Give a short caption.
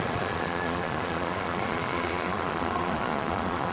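Steady street traffic noise, a continuous even rumble and hiss of passing vehicles.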